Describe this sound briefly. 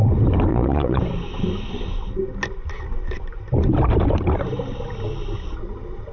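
Scuba regulator breathing underwater.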